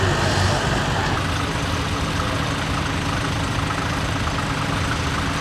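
Diesel tractor engine running steadily. About a second and a half in the sound changes and a steady low engine hum comes up.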